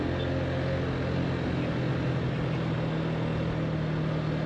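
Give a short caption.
Motorcycle engine running at road speed, heard from the rider's position with wind rushing past.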